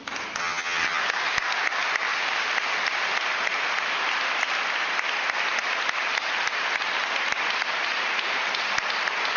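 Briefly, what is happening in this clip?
Congregation applauding.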